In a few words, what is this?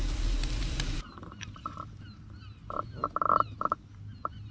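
barbecue grill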